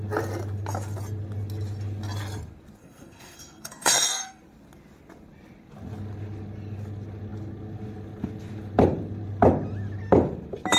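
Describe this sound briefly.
A metal blade and flat metal strips clinking and scraping against a concrete floor and a clay chulha: a few single clinks.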